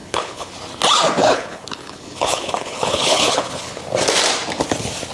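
Plastic packaging rustling and crinkling in irregular bursts, with small clicks and knocks, as a leather knee boot is lifted out of its wrapping and handled.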